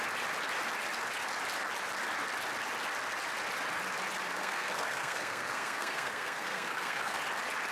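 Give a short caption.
Concert hall audience applauding, breaking out suddenly and holding steady and dense.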